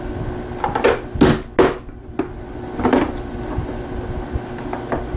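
Vidalia Chop Wizard plastic vegetable chopper: its lid is pressed down to force celery through the blade grid. This gives a few sharp plastic clacks and crunches, the two loudest close together about one and a half seconds in.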